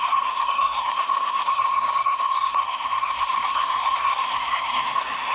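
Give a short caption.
HO-scale Mantua 2-8-2 model steam locomotive running in reverse under its sound decoder and new can motor. It gives a steady whir with a strong mid-pitched tone and a hiss above it.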